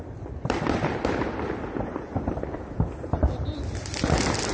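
Fireworks going off in a New Year salute: a series of sharp bangs, about one a second, then a loud hiss in the last second.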